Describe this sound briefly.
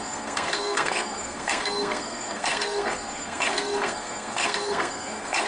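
Epson Stylus Color 740 inkjet printer printing a photo in 720 dpi photo-quality mode. Its print head carriage shuttles back and forth across the page in an even, repeating rhythm of passes.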